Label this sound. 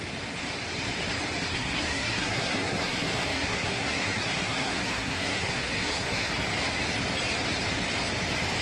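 freight train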